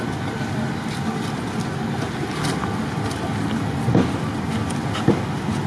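Steady low outdoor background rumble, broken by two sharp knocks about a second apart past the middle.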